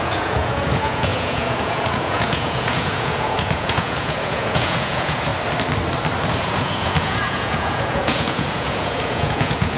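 Several volleyballs being struck and bouncing off the court floor during a team warm-up: many sharp, irregular smacks, one after another, in a large sports hall, over a steady background of voices.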